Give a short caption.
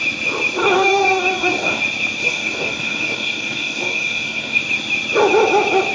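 A steady, high-pitched drone of night insects, with a dog barking in two short bouts.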